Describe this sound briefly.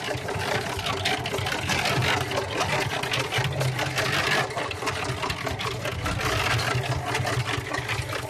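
Cement mixer running steadily, its motor and drum gearing droning as the drum turns a load of wet laundry in water.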